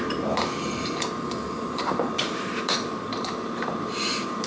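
Ice cubes dropped by hand, one at a time, into a plastic blender cup, giving sparse light clicks, the loudest right at the start.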